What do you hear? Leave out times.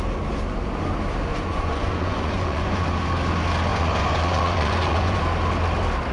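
Bus engine idling with a steady low drone, heard from inside the bus by its open door.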